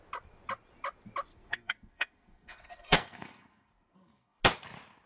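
A string of short turkey notes, about three a second, then two loud shotgun blasts about a second and a half apart, fired at a strutting gobbler and missing it.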